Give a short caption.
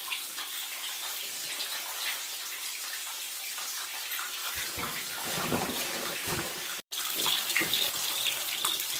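Running water, a steady faint splashing hiss with scattered light knocks and splashes.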